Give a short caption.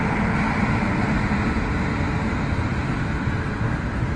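Indian Railways passenger train running along the station platform.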